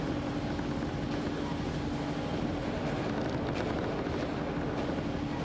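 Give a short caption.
Cabin noise inside a JNR-era KiHa 40-series diesel railcar under way.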